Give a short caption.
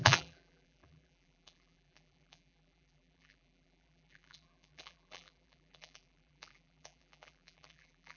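Plastic 2x2x1 puzzle cube being turned by hand.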